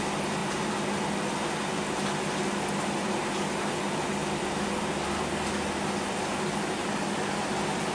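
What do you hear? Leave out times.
Aquarium aeration and filtration running: a steady hum with a constant bubbling hiss from air rising through the tank.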